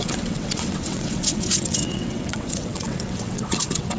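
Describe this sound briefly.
Irregular sharp taps, clicks and rustles of small fish being picked out of a wet cast net on grass and dropped into a basin, some louder knocks among them.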